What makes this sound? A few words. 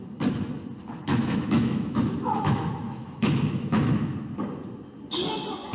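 basketball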